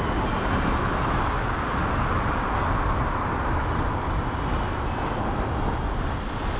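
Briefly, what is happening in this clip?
Busy city road traffic: a steady wash of car engines and tyre noise.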